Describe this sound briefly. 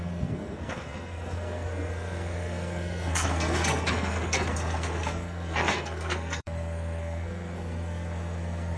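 Hitachi Zaxis 50 mini excavator's diesel engine running steadily while the boom and arm are worked.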